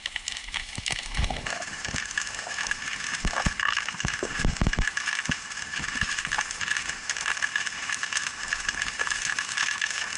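Underwater crackling on a coral reef, heard through a waterproof camera housing: many scattered sharp clicks, with a few louder knocks about four to five seconds in, over a faint steady hum.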